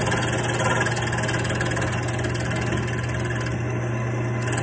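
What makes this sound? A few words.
wood lathe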